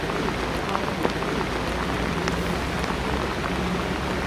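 Steady rain falling, with scattered sharp ticks of single drops over a steady low rumble.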